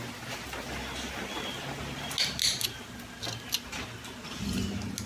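Sharp clicks of small flakes popping off the edge of a stone point as a pointed pressure-flaking tool is pressed into a notch: two loud snaps about two seconds in, then a few fainter clicks.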